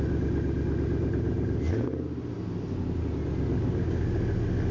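Pickup truck's engine idling, heard close to the exhaust tip as a steady pulsing rumble. About two seconds in there is a click and the note shifts lower and dips slightly before settling back; the sound cuts off suddenly near the end.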